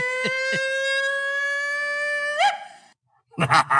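A long, held, horn-like note whose pitch climbs slowly and steadily, ending in a quick upward flick and cutting off about three seconds in. A few short, low, sliding sounds lie under it in the first second.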